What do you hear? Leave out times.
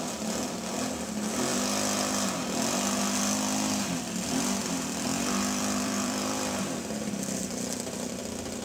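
Saito 100 four-stroke model-aircraft engine running at low throttle as the RC plane lands and rolls on grass. It grows louder as the plane comes closer, and its note wavers up and down.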